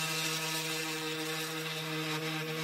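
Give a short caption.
CNC 3018 router's small spindle motor running while its bit engraves a wooden board: a steady whine whose pitch wavers slightly.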